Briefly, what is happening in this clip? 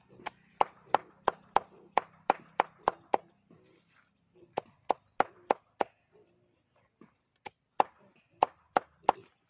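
A large machete-like blade chopping a banana stem into small pieces against a board.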